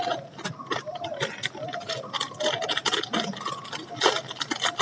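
Plastic packaging crinkling and rustling as small parts are unwrapped by hand, a quick irregular run of crackles and clicks.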